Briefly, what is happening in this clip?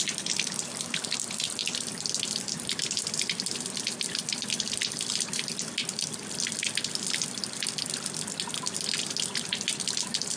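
Steady stream of water pouring from a Mako Pro Skiff's open hull drain and splashing onto pavement in a continuous patter. It is water trapped inside the hull, a fault the owner says needs fixing.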